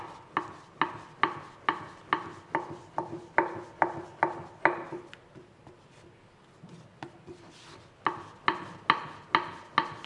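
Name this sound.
rolling pin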